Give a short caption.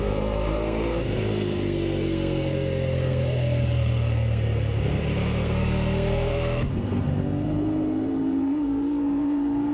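Sport motorcycle engine heard on board at speed, the pitch climbing as it revs and dropping at each gear change or on easing off, over steady wind noise.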